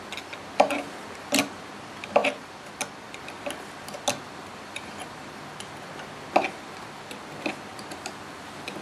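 Metal knitting tool clicking against the metal pegs of a wooden knitting loom while stitches are knitted: faint, irregular clicks about one or two a second.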